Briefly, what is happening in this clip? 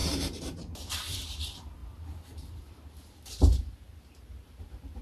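Drawing and paper handling on a wooden work table.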